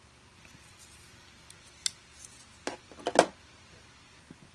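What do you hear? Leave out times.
Folding pocket knives being handled and moved on a silicone work mat: a few short, separate clicks and knocks.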